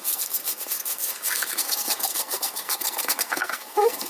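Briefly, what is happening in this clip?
Stiff handmade fibre brushes scrubbing black paint onto the rough surface of a sculpted statue, in quick scratchy strokes.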